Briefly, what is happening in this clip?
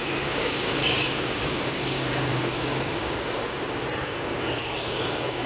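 Steady city traffic noise, a low rumble of passing vehicles.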